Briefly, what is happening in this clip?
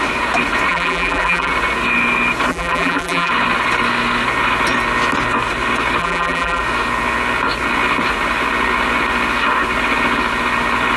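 Static hiss and crackle from the RCA A25 vacuum-tube radio's speaker as the tuning dial is swept up toward the top of the AM broadcast band, between stations.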